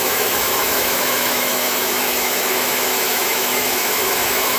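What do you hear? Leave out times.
Handheld hair dryer running steadily, blowing air.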